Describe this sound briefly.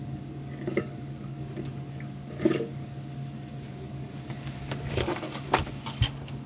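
Fresh yeast being crumbled by hand into a steel kitchen-machine mixing bowl: soft crumbling and light ticks as the bits drop in, over a steady low electrical hum.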